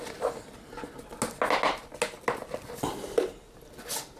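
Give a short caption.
Cardboard product box being handled and opened.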